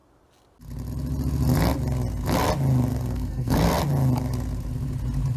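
An engine comes in about half a second in and runs loudly, revved in three sharp blips.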